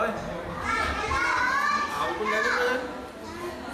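Children's voices, high-pitched talking and calling out.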